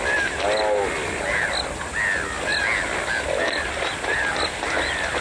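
Bird calls: many short chirps that rise and fall, repeated all through, with a deeper honking call about half a second in.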